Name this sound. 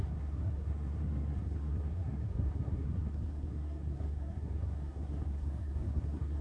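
car engine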